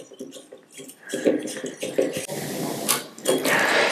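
Light metallic clicks and scraping from a folding hex key tool turning the set screw on a compound bow's arrow rest, then being handled.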